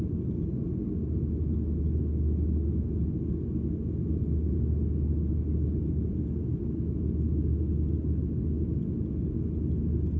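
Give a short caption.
Steady low cabin drone of a Boeing 737-800 in flight shortly after takeoff: its two CFM56-7B engines and the airflow, heard inside the cabin at a window seat by the wing.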